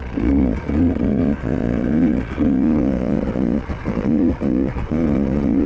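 KTM enduro motorcycle's two-stroke engine revving in short bursts of throttle, about one a second, its pitch climbing and dropping with each blip as the bike picks its way over rough ground.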